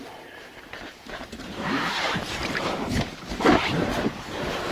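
Inflatable packraft being handled and brought ashore onto rocks: the hull fabric rubbing and scraping with a few knocks. It starts quiet and grows louder from about one and a half seconds in.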